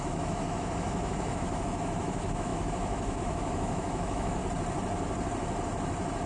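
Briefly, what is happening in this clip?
Gree air-conditioner condenser fan's double-ball-bearing motor spinning a 16-inch plastic blade: a steady rush of air over a motor hum.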